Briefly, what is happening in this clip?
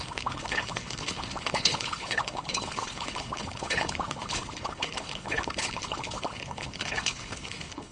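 Spoon and crockery clinking: a spoon knocking against earthenware bowls and dishes at a farmhouse table.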